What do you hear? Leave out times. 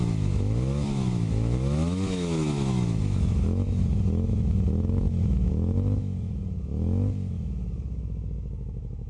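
Warm Hyosung GT125's 125 cc V-twin engine running through a Takkoni sport exhaust with its dB killer removed, revved while standing.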